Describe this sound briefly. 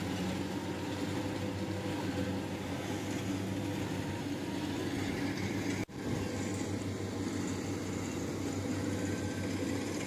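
Kubota 70 Plus rice combine harvester running steadily while cutting rice in a flooded paddy, a constant diesel engine drone.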